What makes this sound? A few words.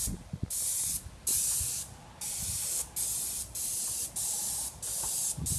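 paint sprayer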